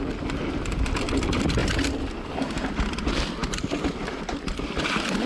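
Mountain bike rolling fast over rough dirt singletrack: tyre noise on dirt and rocks with the bike rattling, and many small knocks and clicks over a steady low rumble.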